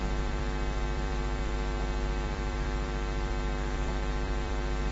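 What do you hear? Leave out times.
Steady electrical mains hum, one low tone with a stack of evenly spaced overtones, unchanging throughout.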